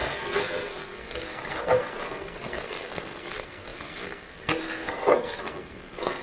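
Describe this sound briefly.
Flat spatula stirring and scraping thick masala gravy in a kadhai, over the steady sizzle of the paste frying.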